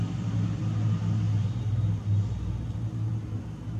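A steady low mechanical hum, deepening slightly about two seconds in.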